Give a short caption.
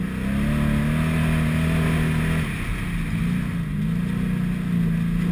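Field stock car's engine heard from inside the caged cockpit, revving up and down repeatedly as it is driven hard.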